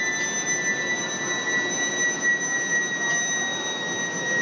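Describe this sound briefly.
Induction billet heater whining with a steady high-pitched tone and its overtones, sinking slightly in pitch, over a constant rushing noise from the heating line.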